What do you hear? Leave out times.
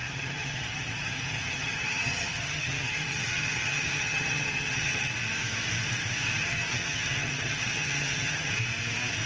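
Snowmobile engine running at speed, its pitch wavering up and down with the throttle, over a steady rushing noise.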